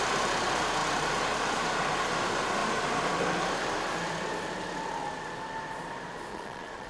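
Massey Ferguson 3125 tractor's diesel engine running as the tractor drives away, growing steadily fainter.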